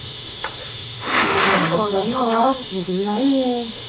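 Insects, crickets, chirring steadily in a high band. About one and a half seconds in comes a short loud hiss, followed by a person talking.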